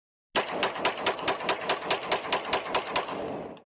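A burst of automatic gunfire, about five shots a second for roughly three seconds, starting abruptly and cutting off.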